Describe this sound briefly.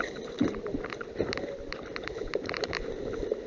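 Dry leaves and twigs crackling and rustling as someone pushes through leafy undergrowth: scattered sharp clicks over a steady hiss.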